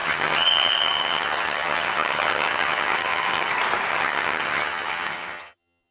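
Large audience applauding in an auditorium, a sustained, even patter of clapping that fades out to silence about a second before the end.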